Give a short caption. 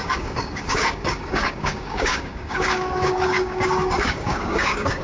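A loaded freight train of open-top steel wagons passing close by: a steady rumble and rasping hiss of wheels on rail, broken by a constant run of irregular clicks and clatters as the wheelsets cross the track.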